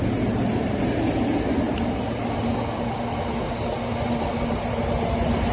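Freight train of empty open box wagons rolling past at close range, a continuous rumble of wheels on rail that dips slightly mid-way and builds again near the end.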